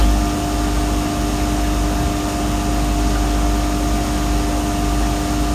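Steady electrical hum with a faint hiss and a low rumble underneath, unchanging throughout.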